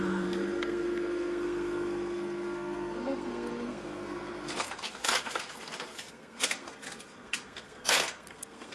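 Coffee machine running steadily through its first cleaning rinse, its pump stopping suddenly about four and a half seconds in. After that, plastic packaging crinkles in short irregular bouts.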